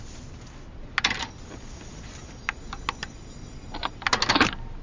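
Mechanical clicks and clunks of a vintage record changer being operated by hand, a 78 rpm record settling onto the turntable, with the loudest cluster of clunks about four seconds in, over a low steady background noise.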